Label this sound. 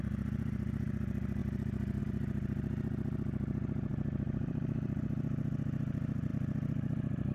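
motorcycle engine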